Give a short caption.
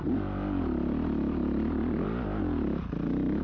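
Motocross bike engine heard close from the rider's helmet, running hard with the revs rising and falling again and again as the bike is ridden over rough ground.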